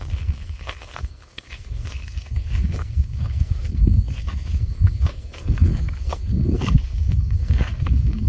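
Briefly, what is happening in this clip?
Footsteps crunching on a gravelly dirt road, irregular, over a fluctuating wind rumble on the microphone.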